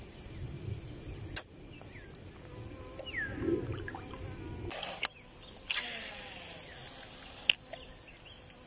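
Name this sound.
insects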